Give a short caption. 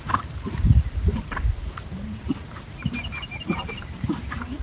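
Hoofbeats of a ridden horse moving around a sand arena: an uneven run of soft thuds.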